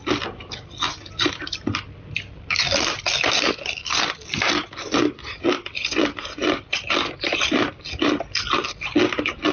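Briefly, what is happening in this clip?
Thin sheets of clear ice being bitten and chewed close to the mouth.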